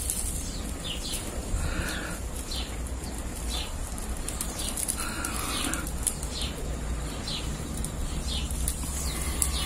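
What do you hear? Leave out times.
A smoking dry-grass tinder bundle rustling in the hands as a hand-drill ember is nursed toward flame. Birds chirp throughout in short falling notes.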